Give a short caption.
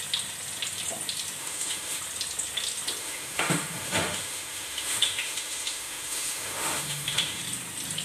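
Corn fritter frying in hot oil in a steel wok: a steady sizzle with scattered crackles and a few louder sharp pops.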